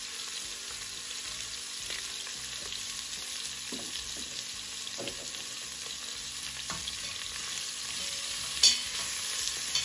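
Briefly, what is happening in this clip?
Potatoes, onions and peppers frying with a steady sizzle in the steel inner pot of an electric pressure cooker.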